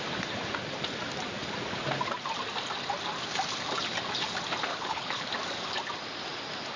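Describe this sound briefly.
Chickens clucking in short runs of calls over a steady background hiss.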